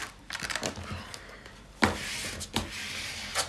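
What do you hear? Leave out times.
Packaging being handled: irregular rustling, rubbing and scraping, with sharp knocks and clicks throughout.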